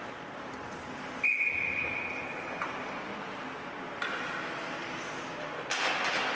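Ice hockey rink sound: a single shrill whistle blast of just over a second, about a second in, over the steady noise of the arena. Near the end the noise of skates and sticks on the ice rises sharply as play resumes.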